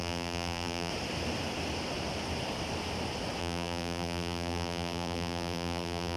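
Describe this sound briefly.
Spring water flowing fast and shallow over rocks: a steady, even rush of water.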